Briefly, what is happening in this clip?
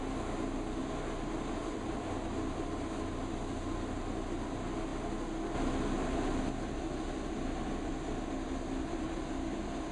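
Steady rushing air noise in a paint spray booth, from the booth's airflow and the air-fed spray gun.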